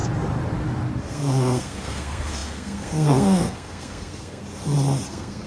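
Yorkshire terrier snoring in its sleep: four snores, each about a second and a half to two seconds apart, with a faint hiss on each breath.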